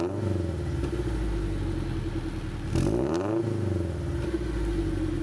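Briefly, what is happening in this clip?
Toyota GT86's 2.0-litre flat-four boxer engine breathing through an HKS Legamax Premium exhaust and Tomei header, idling steadily.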